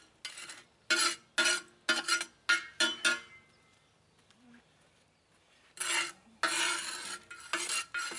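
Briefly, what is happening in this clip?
Steel spatula scraping and clanking against metal, the tractor-disc wok and a metal bucket, while the wok is being cleaned out.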